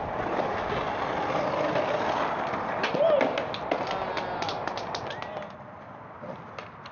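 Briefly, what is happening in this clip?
Skateboard wheels rolling over rough concrete, broken by several sharp cracks of the board popping and slapping down on landings and bails.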